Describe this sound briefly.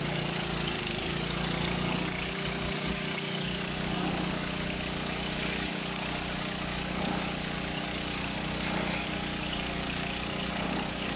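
Ferrex petrol pressure washer running steadily, its small petrol engine humming under the hiss of the high-pressure spray on concrete.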